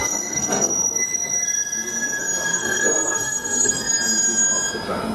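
A train's wheels squealing on the rails: several high, steady tones over a low rumble, dying away near the end.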